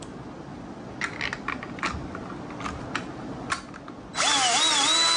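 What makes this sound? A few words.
cordless drill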